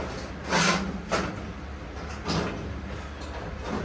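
Short scraping and rattling bursts from loose sheet metal being handled at the base of a furnace, the loudest about a second in, over a steady low hum.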